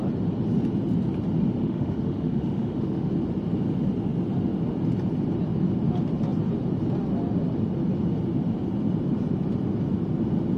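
Steady drone of an Airbus A330 airliner heard from inside the passenger cabin, engine and airflow noise, on approach to land.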